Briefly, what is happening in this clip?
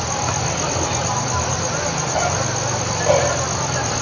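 A cricket chirring in a steady, rapidly pulsing high trill, over a faint low hum.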